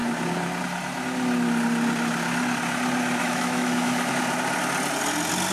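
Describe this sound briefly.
Case 430 skid steer's diesel engine running as the machine drives on a dirt track.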